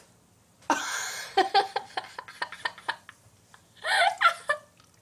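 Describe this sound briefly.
Two girls coughing, sputtering and laughing with dry ground cinnamon in their mouths.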